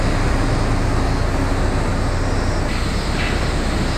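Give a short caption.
Outdoor ambience that changes in abrupt steps: a steady hiss.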